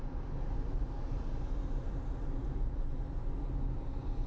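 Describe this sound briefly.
Car driving in the rain.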